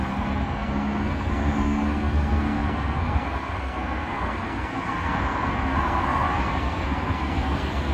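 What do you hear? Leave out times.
Road traffic at a roundabout: a steady wash of engine and tyre noise from cars and a flatbed lorry moving through.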